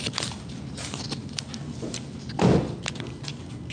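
Footsteps and small clicks as a person climbs out of a car and walks around it on a hard showroom floor, with one heavier thump about two and a half seconds in.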